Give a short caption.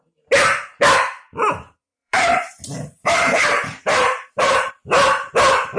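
Collie dog barking excitedly at a spinning fidget spinner.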